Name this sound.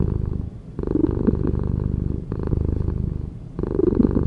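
cat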